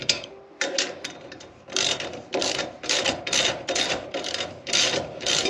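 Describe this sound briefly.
Hand socket ratchet clicking as nuts are tightened onto the bolts of a steel cart's handle bracket. It goes in repeated back-and-forth strokes.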